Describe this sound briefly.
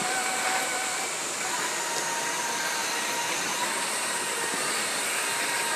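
Axial SCX6 1/6-scale RC rock crawler's electric motor and geared drivetrain whirring steadily as it crawls slowly over rock. A thin whine changes pitch a couple of times with the throttle.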